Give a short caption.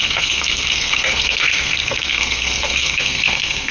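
Sliced onions frying in hot oil with whole spices: a steady sizzle, loudest as they go in and gradually easing off, with scattered crackles and a few sharper clicks.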